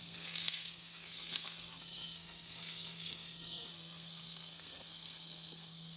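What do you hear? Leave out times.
Steady high-pitched insect chorus that slowly fades, over a low steady hum.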